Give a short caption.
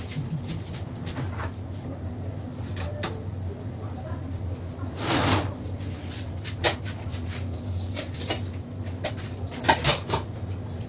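Scattered light clicks and knocks from hands and a small modelling tool working fondant on a stone countertop, over a steady low hum.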